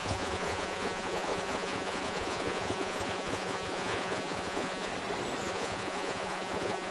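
Steady, even rushing outdoor noise with a few faint rustles, and a small knock about seven seconds in.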